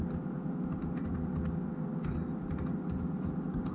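Key presses on a Lenovo ThinkPad T490s laptop keyboard: a quick, irregular string of keystrokes entering a key sequence in the firmware setup, with a couple of louder presses about halfway and near the end.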